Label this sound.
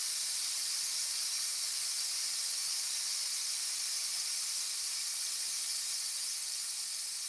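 compressed air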